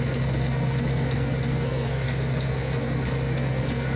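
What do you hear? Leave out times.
Manitex 50128 boom truck's engine running steadily to power the crane while it lifts a load, heard from inside the crane's cab.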